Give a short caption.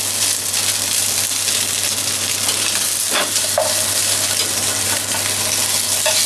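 Salmon and sliced potatoes sizzling in a non-stick frying pan while being stirred with chopsticks: a steady frying hiss, with scattered sharp clicks and scrapes as the chopsticks knock against the pan.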